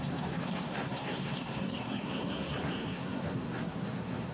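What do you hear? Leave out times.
Dogs trotting and scuffling over wood mulch.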